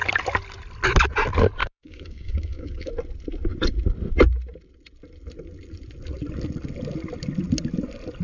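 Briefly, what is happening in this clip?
Underwater sound picked up by a diver's camera: water sloshing and gurgling against the housing, with scattered clicks and knocks throughout.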